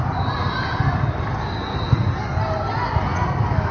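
Indoor volleyball rally in a large, echoing hall: volleyballs being struck and bouncing over a steady murmur of many voices, with one sharp smack about two seconds in.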